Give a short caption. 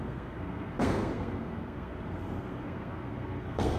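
Punches landing on a hanging heavy punching bag.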